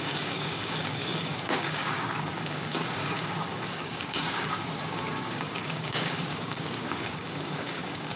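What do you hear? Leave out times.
White pumpkin halwa (grated pumpkin cooked in milk, condensed milk and ghee) sizzling in a metal pan as it is stirred with a steel spoon.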